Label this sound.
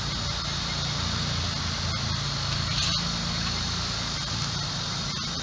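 ambience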